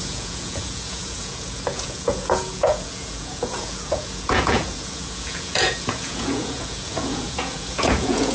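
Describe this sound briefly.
Onion and spice paste sizzling in a karahi while a wooden spatula stirs and scrapes it, with irregular knocks of the spatula against the pan.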